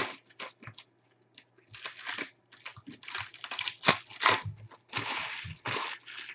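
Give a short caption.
Foil trading-card packs being torn open and crinkled by hand.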